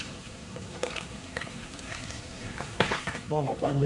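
Low outdoor background with a few scattered short clicks and crackles, then a man's voice starts talking about three and a half seconds in.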